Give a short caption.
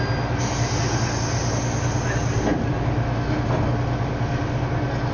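Diesel engine of an MRT300-series railcar idling steadily while the train stands at a platform.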